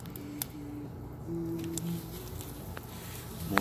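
Wood fire burning in a homemade cement rocket stove, with a few faint sparse crackles. A faint low hum comes and goes during the first half.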